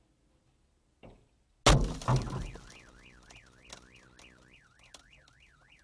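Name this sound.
car crash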